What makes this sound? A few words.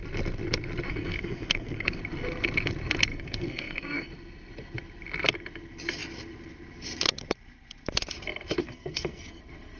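moped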